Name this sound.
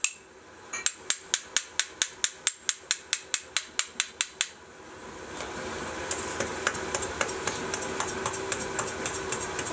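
hammer tapping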